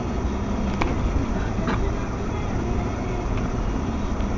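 Car interior noise while driving slowly: a steady low rumble of engine and road, with a sharp click or rattle about a second in and another about two seconds in.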